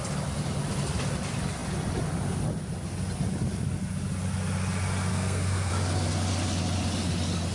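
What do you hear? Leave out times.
Heavy-haulage trucks pulling low-loader trailers laden with mining dump trucks drive past one after another, their diesel engines running steadily.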